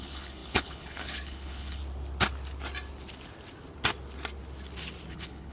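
A metal spade being driven into turf and soil, with three sharp strikes about a second and a half apart, and soil and leaves crunching between them.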